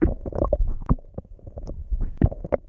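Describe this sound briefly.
Muffled underwater sound picked up by a submerged action camera in its waterproof housing: dull water movement with many irregular knocks and thumps.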